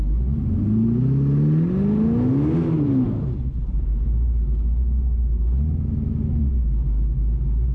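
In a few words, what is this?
car engine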